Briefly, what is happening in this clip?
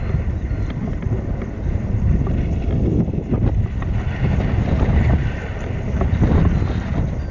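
Wind buffeting the microphone of a selfie-stick action camera on a tandem paraglider in flight.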